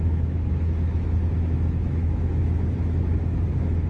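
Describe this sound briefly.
Steady low drone of a car cruising at highway speed, with engine and tyre noise heard from inside the cabin.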